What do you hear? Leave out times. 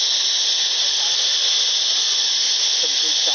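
A steady, high-pitched chorus of insects buzzing with a fast even pulse, with faint distant voices underneath.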